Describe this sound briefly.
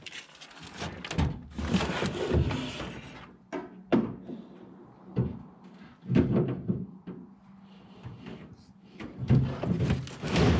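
Irregular knocks, thuds and clatter of metal parts and tools being handled, coming in busy bunches with short lulls between.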